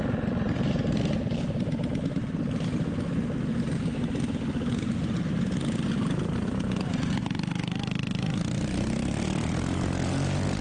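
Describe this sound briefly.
Mini bike engine running hard, heard close up from the bike itself, its pitch rising and falling several times as the rider opens and closes the throttle, with wind noise over the microphone.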